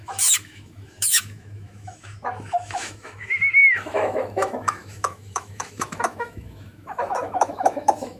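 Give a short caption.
Chickens clucking irregularly, with two short, arched high-pitched calls and scattered sharp clicks.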